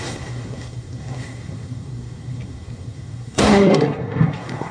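A single shot from a Ruger .30-06 rifle about three and a half seconds in: one sudden loud crack that dies away over about a second.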